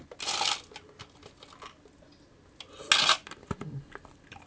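Someone eating close to a microphone: two short crunching bites about three seconds apart, with small clicks and mouth noises between them.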